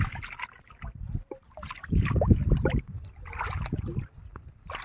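Shallow pond water sloshing and splashing as a fishing net is lifted by hand and the wader's legs shift, in irregular bursts with short pauses.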